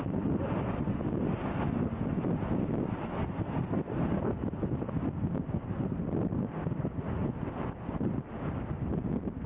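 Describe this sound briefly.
Wind buffeting the microphone of a cyclist's camera while riding in town traffic, with car engines mixed in; the rushing noise rises and falls unevenly throughout.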